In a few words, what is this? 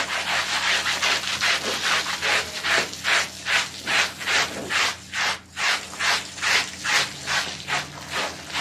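scrubbing brush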